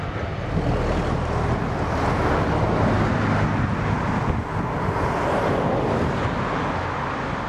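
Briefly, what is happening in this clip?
Goods train hauled by a rebuilt Bulleid light Pacific steam locomotive rolling past, its wagon wheels clattering over the rail joints.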